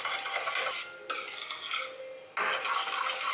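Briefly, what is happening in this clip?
Metal spoon stirring a thick yogurt dressing in a stainless steel bowl, with rapid clinks of spoon against bowl.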